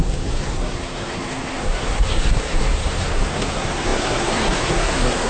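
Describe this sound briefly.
Wind buffeting the microphone in low gusty rumbles over a steady rushing hiss of wind and sea.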